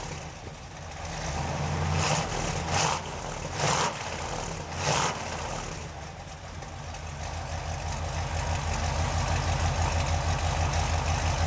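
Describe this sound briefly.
383 stroker small-block Chevrolet V8 heard at its dual exhaust with full-length headers and Hooker turbo mufflers. It idles steadily.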